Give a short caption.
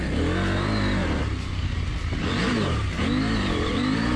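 Husqvarna adventure motorcycle engine being ridden off-road, the revs climbing and dropping again and again, with wind noise on the microphone.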